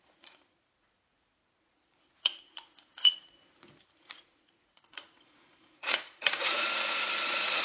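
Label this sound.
power tool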